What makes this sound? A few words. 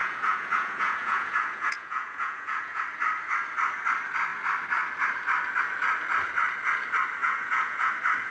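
model train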